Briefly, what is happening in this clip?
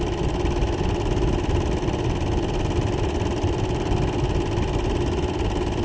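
Steady mechanical running noise with a constant hum, unchanging throughout.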